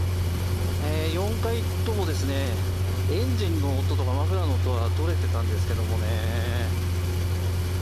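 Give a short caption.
Honda CB1000R's inline-four engine and exhaust running while the motorcycle is ridden, heard as a loud, steady low hum picked up by on-bike microphones.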